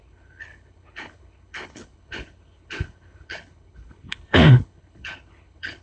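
A person's short breathy throat and mouth noises, about one every half second, with one louder throat-clearing sound about four and a half seconds in.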